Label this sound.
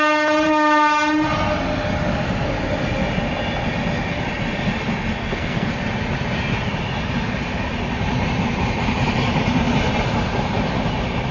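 passing train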